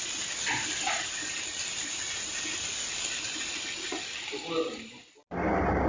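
Spiced masala frying in oil in a steel kadai: a steady sizzling hiss with a few faint ticks, fading away and cutting off about five seconds in.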